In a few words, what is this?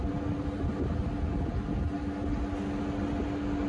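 machine hum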